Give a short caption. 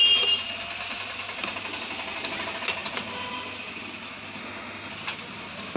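Scattered clicks and knocks from hands handling a petrol chainsaw's plastic housing while the engine is off.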